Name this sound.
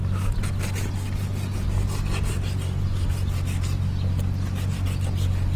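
knife scraping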